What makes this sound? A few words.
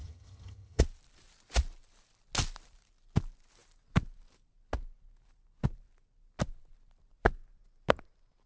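footsteps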